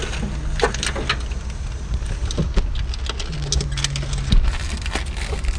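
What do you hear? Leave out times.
Irregular clicks, taps and rustling of plastic and rubber engine parts handled by hand: a vacuum hose being worked free of the wiring harness as the composite intake manifold is eased out of the engine bay.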